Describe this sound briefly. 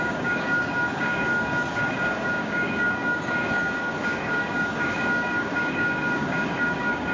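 CN freight train of covered hopper cars rolling steadily past: the continuous rumble of steel wheels on the rails. The crossing warning bell rings over it with a steady high tone.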